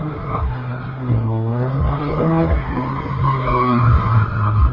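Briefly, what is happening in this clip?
A car doing donuts.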